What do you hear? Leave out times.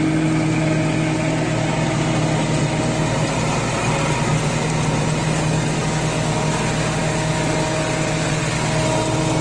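Hydro jetter running, jetting water through a sump pump drain line: a steady engine-like hum over the rush of the water jet, which sounds like a boat in the water.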